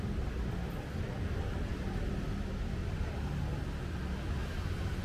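Steady city-street ambience dominated by a low vehicle rumble, with no distinct events.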